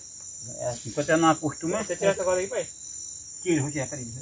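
Indistinct voices talking in short bursts over a steady, high-pitched insect drone.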